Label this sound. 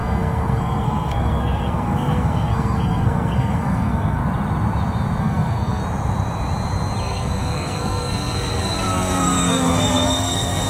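RC plane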